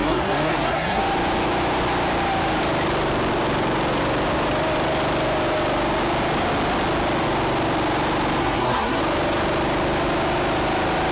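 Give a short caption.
Go-kart engine running steadily under way.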